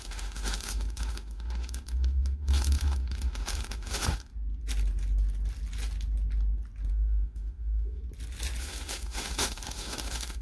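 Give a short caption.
Clear plastic packaging around folded PVC tablecloths crinkling and rustling as the packages are handled, in irregular bursts of rubbing, with a couple of sharp clicks.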